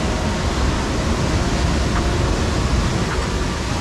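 Steady low rumble of the sea washing against coastal rocks, mixed with wind noise on the microphone.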